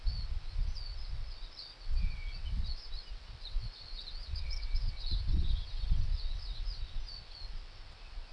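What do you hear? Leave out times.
Low gusts of wind buffeting the microphone, swelling and easing several times, with small birds twittering high and thin throughout and a few lower chirps.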